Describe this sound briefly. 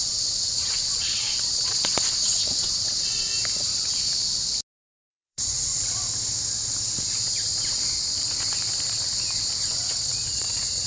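Steady high-pitched chorus of insects, with faint scattered rustles and clicks beneath it.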